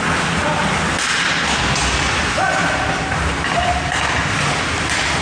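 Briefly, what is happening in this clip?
Ice hockey play in a rink.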